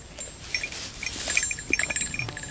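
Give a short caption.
Sheep grazing close by, heard faintly: many soft clicks and rips of grass being bitten off, with brief high tinkling tones now and then.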